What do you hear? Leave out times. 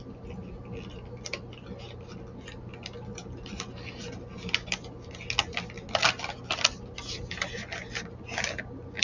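Plastic snack wrapper crinkling and crackling as it is handled and folded.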